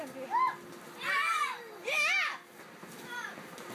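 Children shrieking and squealing at play: several high-pitched cries that rise and fall, the loudest two about a second and two seconds in.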